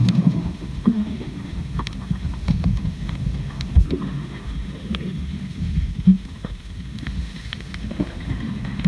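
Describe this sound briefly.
Underwater sound picked up by a camera held below the surface while snorkelling: a low rumble of water moving around the camera, with scattered sharp clicks and knocks.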